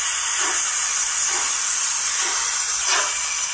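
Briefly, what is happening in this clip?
Model steam locomotive sound decoder (YouChoos Zimo sound in a Hornby A4 Kingfisher) playing through its small speaker.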